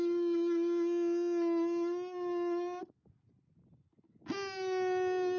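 Cordless oscillating multi-tool sawing into the sheet metal of an old gas tank, a steady high-pitched buzz that sets the tank vibrating. It stops about three seconds in and starts again a second and a half later.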